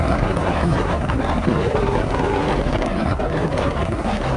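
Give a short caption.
Steady, loud wind buffeting the microphone over choppy water, with waves breaking and splashing.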